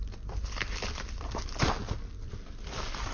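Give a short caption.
Clear plastic wrapping crinkling and crackling as it is pulled off and crumpled from a small cardboard box, in uneven bursts of small crackles.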